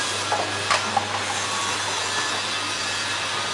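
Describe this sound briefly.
FB-CFBC water cup filling and sealing machine running, a steady noisy mechanical clatter over a low hum.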